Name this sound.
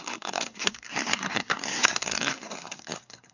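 balloon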